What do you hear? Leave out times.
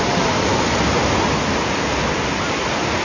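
Strong surf breaking and washing up on a sandy beach.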